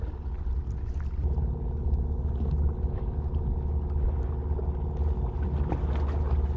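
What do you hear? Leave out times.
Wind buffeting the microphone as a steady low rumble.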